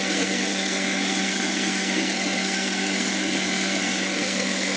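Homemade vibrating parts cleaner, an electric sander's head bolted to a stainless steel fryer part in a food bin, running with a steady pitched hum as it shakes chainsaw carburetor parts clean.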